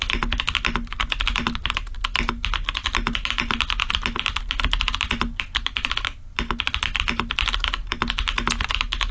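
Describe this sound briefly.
Fast, continuous typing on a custom 60% mechanical keyboard: an XD60/64 board in an aluminium case, fitted with Gazzew Boba U4T tactile switches and lubed, band-aid-modded stabilizers. Keystrokes come in a dense, steady run, broken by a few short pauses.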